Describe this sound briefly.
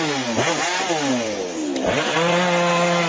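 Chainsaw running while cutting into a big tree trunk.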